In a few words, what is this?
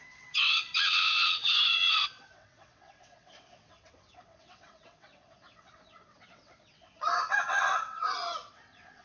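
rooster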